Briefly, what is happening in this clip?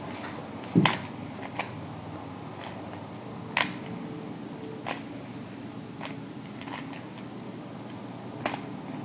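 Rubik's cube being twisted by hand: short plastic clicks of the layers turning, about nine at irregular intervals over near silence.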